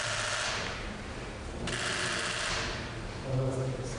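Rapid clicking of camera shutters firing in burst mode, in two runs of about a second each, at the start and again about two seconds in.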